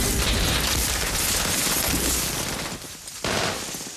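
Film battle sound: scattered gunfire and impacts over a low rumble, fading down steadily, with one sudden sharp shot or blast about three and a half seconds in.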